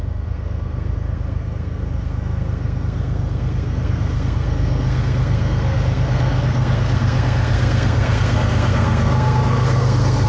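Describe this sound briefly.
Air horn on the lead Norfolk Southern ES44AC of a five-locomotive freight train: a long blast, a short one.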